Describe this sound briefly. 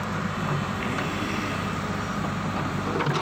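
JCB backhoe loader's diesel engine running steadily as the backhoe bucket digs a narrow trench, with a few short knocks.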